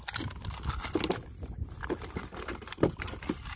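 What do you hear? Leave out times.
Bay scallop shells clicking and clattering against each other inside a mesh bag as it is lifted and handled.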